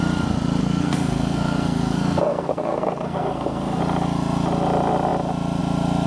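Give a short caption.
Honda GCV160 single-cylinder engine on a pressure washer running steadily.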